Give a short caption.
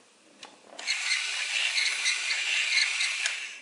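Large plastic building bricks and gear pieces clicking and knocking as they are handled and snapped together, in scattered single clicks and short clusters.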